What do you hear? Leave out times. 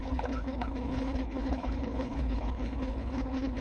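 Wind and road vibration on a handlebar-mounted camera's microphone while riding a bicycle: a loud, steady rumble with constant small rattling clicks from the mount. Road traffic passes alongside.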